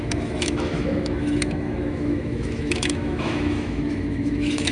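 Clothes hangers clicking against a clothing rack as shirts are pushed along it by hand: a handful of sharp, separate clicks over a steady low hum.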